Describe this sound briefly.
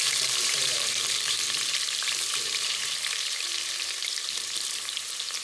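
Sliced onions deep-frying in hot oil in a stainless steel pot, a loud steady sizzle, stirred with a slotted metal spatula that clicks against the pot now and then.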